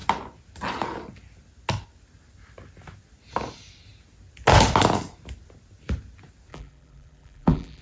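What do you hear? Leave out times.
High-heeled sandals stepping and stomping on a hardwood floor.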